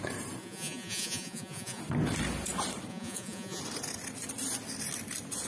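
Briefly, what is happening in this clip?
Scissors snipping through folded green crepe paper in short, irregular cuts as leaf shapes are cut out, with paper rustling.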